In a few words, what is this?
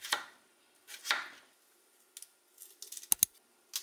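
knife chopping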